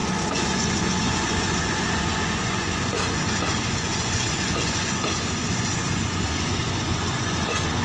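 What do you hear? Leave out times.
Diesel-electric passenger locomotive, Alsthom 4107 re-engined with a Caterpillar diesel, approaching and passing close by with its engine running.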